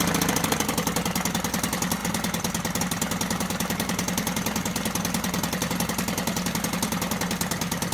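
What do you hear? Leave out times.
Johnson 9.9 two-stroke outboard motor, its lower unit sitting in a test barrel of water. A few light clicks and knocks come first.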